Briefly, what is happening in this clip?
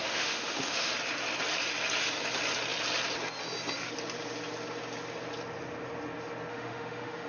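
Pork and vegetables sizzling in a frying pan while a wooden spoon stirs them, with a few knocks of the spoon against the pan.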